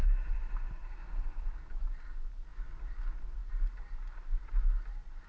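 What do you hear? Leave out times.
Wind buffeting the microphone of a helmet-mounted camera during a fast ride down a dirt singletrack, with a steady hiss of tyres rolling over dirt.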